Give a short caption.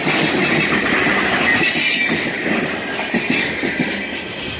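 Steel wheels of empty tank cars and a covered hopper clattering over the rails at a grade crossing as the tail end of a freight train rolls by, with rapid irregular clicks and knocks.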